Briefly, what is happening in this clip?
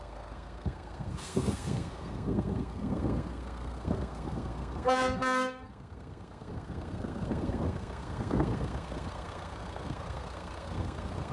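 Scania P93 hooklift truck's diesel engine running, its level swelling and easing several times.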